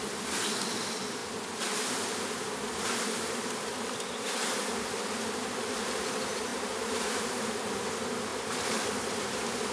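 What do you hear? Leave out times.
A mass of Italian honeybees buzzing in a steady, dense hum as a package is shaken out into a hive box.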